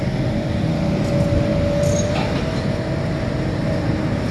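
A steady low engine rumble with a faint whine over it that fades out about halfway through.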